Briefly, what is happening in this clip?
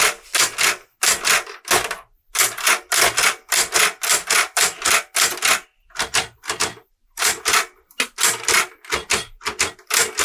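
Clover 810S manual portable typewriter with a Hangul keyboard being typed on: its typebars strike the platen in quick, irregular runs of keystrokes, with a few brief pauses.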